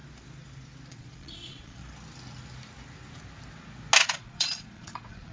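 Two sharp, ringing metal clinks about half a second apart, from a steel hex key and the metal top cover of a diesel injection pump being handled as the cover screws come out and the cover is lifted.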